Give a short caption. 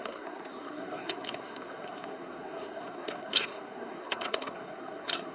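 Scattered light clicks and taps of small plastic and metal blaster parts being handled while a screw is driven in with a small screwdriver, over a faint steady hum.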